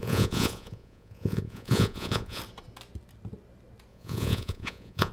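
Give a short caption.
A kitchen knife cutting through fresh ginger on a wooden cutting board: several short rasping strokes as the blade goes through the fibrous root, with a few sharp taps of the blade on the board.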